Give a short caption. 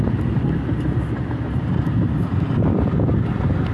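Crawler crane's diesel engine running as it hoists a precast concrete bridge girder, with wind gusting on the microphone and indistinct voices.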